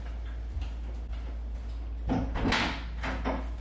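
A kitchen cabinet being opened, with a sliding rattle a little past halfway and a few lighter knocks after it.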